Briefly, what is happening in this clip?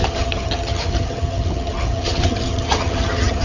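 Crochet hook working thick t-shirt yarn stitch after stitch in single crochet: irregular soft rubbing and small clicks as the hook goes through the loops and pulls the yarn through, a few of them sharper.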